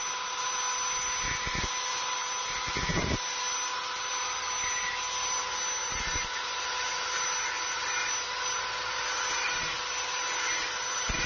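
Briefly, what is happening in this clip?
Electric angle grinder running steadily with a constant whine, its abrasive disc grinding the steel cutting edge of an ID card punch die to sharpen it.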